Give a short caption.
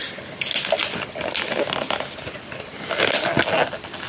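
Hands scraping, rustling and tearing at a small cardboard box's seal to open it, with scattered light clicks and scratches.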